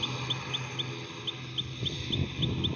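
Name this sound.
animal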